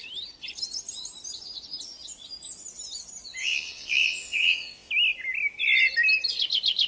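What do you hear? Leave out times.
Small songbirds chirping and singing, a busy run of quick high notes and rattling trills.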